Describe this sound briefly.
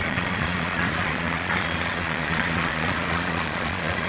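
CN freight train cars rolling past, steel wheels clattering rhythmically over the rail joints.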